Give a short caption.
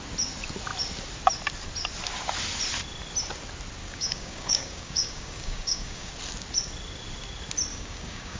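Birds calling.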